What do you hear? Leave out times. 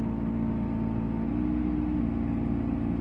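Bobcat 418 mini excavator's diesel engine running steadily as the machine tracks across gravel and works its boom and bucket.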